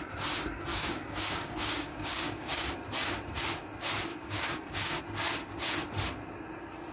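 A cotton cloth swishing in quick, even strokes as it presses and rubs a roti on a hot tawa, about two strokes a second, stopping about six seconds in. A faint steady hum lies underneath.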